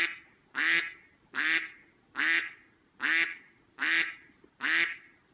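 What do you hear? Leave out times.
Duck quacking.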